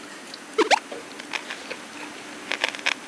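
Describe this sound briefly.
Soft, careful crunching bites of pickled yellow radish (danmuji): a few short crunches scattered through, kept quiet.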